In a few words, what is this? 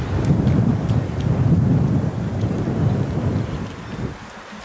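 wind noise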